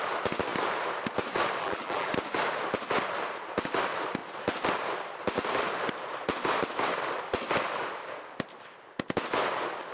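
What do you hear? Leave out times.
Klasek Dum Bum Mini, a 49-shot 25 mm bore firework barrage, firing very loud shots in rapid succession, with a few short lulls along the way.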